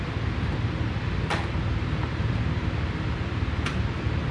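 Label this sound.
motorcycle fairing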